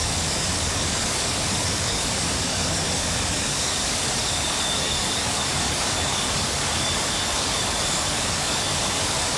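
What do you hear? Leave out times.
Steady, loud rush of the airstream past the open paratroop door of a C-17 in flight, mixed with the drone and high thin whine of its turbofan engines.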